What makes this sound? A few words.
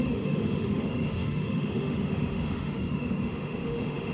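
cricket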